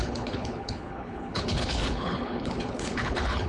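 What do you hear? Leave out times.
Hand-twisted pineapple corer cutting down through a fresh pineapple.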